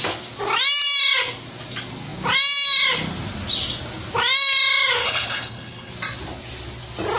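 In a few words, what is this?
cat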